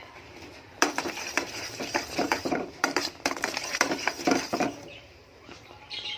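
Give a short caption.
A metal spoon scraping and clicking against a cooking pan as it stirs thick, bubbling jaggery syrup with peanuts and sesame, kept moving so the mix doesn't burn.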